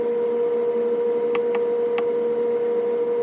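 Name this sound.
kitchen knife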